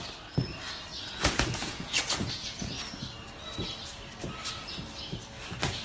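Boxing sparring: irregular thuds and slaps of padded gloves landing on gloves, arms and headgear, some in quick pairs.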